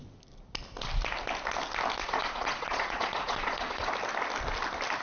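Audience applauding, a dense patter of many hands clapping that starts under a second in and thins out near the end.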